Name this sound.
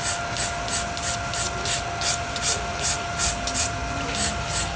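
pencil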